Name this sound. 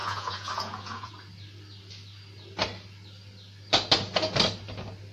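pouring liquid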